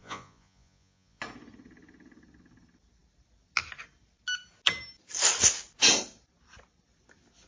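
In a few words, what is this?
coffee grinder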